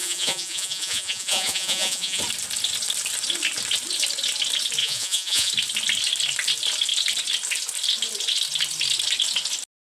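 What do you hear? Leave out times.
Sliced garlic and shallots sizzling and crackling in hot oil in a wok, stirred with a metal spatula.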